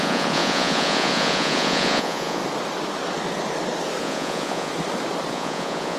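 Rushing water of a small cascade on a mountain creek, pouring over granite: a steady rush that drops a step quieter about two seconds in.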